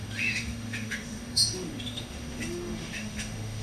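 Caged canaries chirping: many short, high chirps scattered through, with one louder, sharp chirp about one and a half seconds in, over a steady low hum.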